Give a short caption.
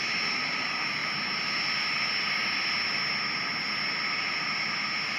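Cessna 510 Citation Mustang's Pratt & Whitney PW615F turbofans running steadily at ground idle after start-up.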